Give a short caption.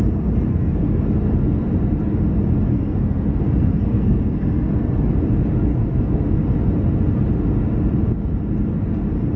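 Airbus A320 cabin noise on approach, heard from a window seat beside the wing engine: a steady rush of jet engines and airflow with a low hum and a faint high whine that drifts slowly in pitch.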